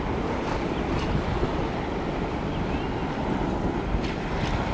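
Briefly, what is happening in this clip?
Wind blowing across the microphone over water lapping, a steady rushing noise, with a few short faint clicks.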